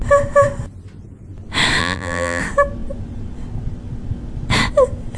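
A person's short, sharp gasps and breathy exhalations in a few separate bursts, the last two near the end falling in pitch.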